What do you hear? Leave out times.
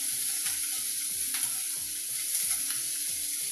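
Sliced onions, garlic, green chillies and curry leaves sizzling in hot oil in an aluminium kadai as they are sautéed towards browning, stirred with a spatula.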